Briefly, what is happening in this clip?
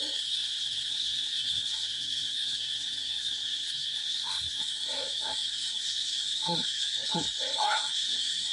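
Steady high-pitched drone of insects, faint.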